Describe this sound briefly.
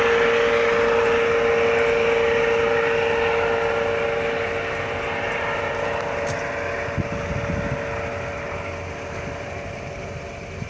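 Air ambulance helicopter flying away after takeoff.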